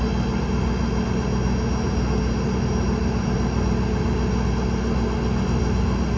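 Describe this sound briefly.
Ford F-550's 6.7-litre Power Stroke diesel running steadily while it drives the Stellar 5521 service crane's hydraulics as the boom is worked.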